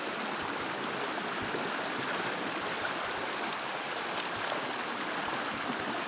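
Swollen creek water rushing steadily through a breach in a beaver dam. A couple of faint clicks come about halfway through.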